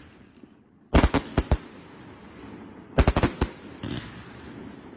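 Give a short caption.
A 138-shot firework cake with mixed 1.2-inch and 2-inch tubes firing continuously.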